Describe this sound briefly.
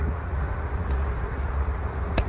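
Woodland outdoor ambience.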